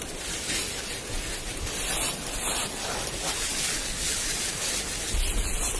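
Dry fallen leaves rustling and crackling as they are heaped by hand onto a shelter and trodden in the leaf litter. Wind buffets the microphone with a low rumble from about five seconds in.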